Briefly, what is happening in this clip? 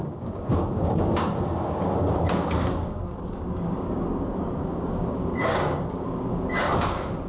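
Three-pound beetleweight combat robots fighting in an enclosed arena: a steady mechanical rumble under many irregular sharp knocks and clattering impacts.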